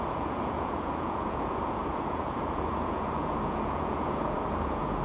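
Steady room tone: an even fan-like hiss with a low hum underneath.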